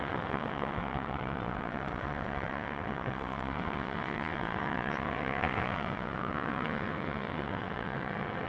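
Steady road traffic on the bridge: a continuous rush of passing cars with a low hum underneath.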